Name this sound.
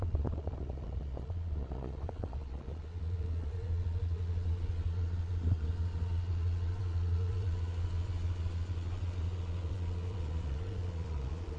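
car engine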